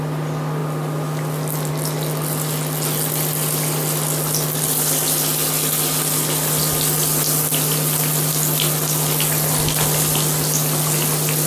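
Petulla dough frying in hot sunflower oil: a steady sizzle with scattered small pops, swelling a couple of seconds in, over a constant low hum.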